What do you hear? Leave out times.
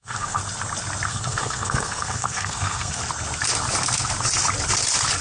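Pot of tripe soup at the boil, bubbling and popping irregularly.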